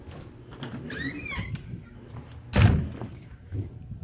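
A house door being opened, with footsteps: a short gliding squeak a little over a second in, then a loud knock or thud near three seconds.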